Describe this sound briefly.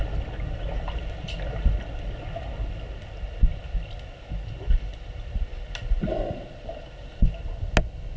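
Underwater pool ambience picked up by a submerged camera.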